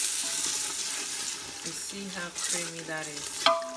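Tomato and pepper sauce with cream frying in a pan, a steady sizzle.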